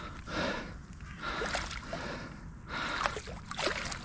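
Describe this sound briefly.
Water splashing and sloshing in irregular bursts as a hooked carp thrashes at the surface while it is drawn in close.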